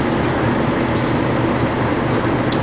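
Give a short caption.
Steady low rumble of heavy machinery at an asphalt plant loading bay, with a heavy dump truck's diesel engine idling under the silo.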